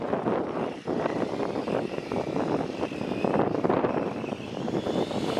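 1/10-scale RC car running on asphalt: tyres rolling on the rough road with a motor whine that glides up and down in pitch as the car speeds up and slows.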